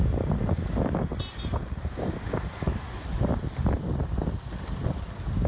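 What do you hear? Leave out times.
Ride noise from a motorcycle moving through road traffic: engine running with irregular gusts of wind on the microphone and other vehicles around.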